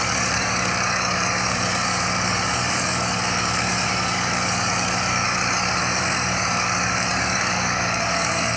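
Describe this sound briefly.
Tractor diesel engine running steadily under load, towing a stuck tractor out of the mud by a chain.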